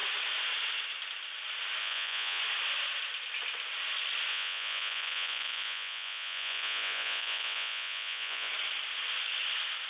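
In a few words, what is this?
mechanism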